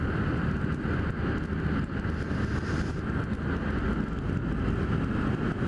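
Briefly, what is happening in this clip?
Motorcycle engine running steadily while riding at road speed, with wind and road noise over it.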